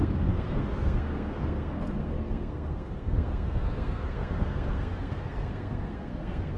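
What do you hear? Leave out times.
City street ambience.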